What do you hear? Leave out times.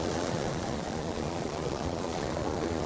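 Small waves breaking and washing up onto a sandy beach, surging and easing, with wind buffeting the microphone.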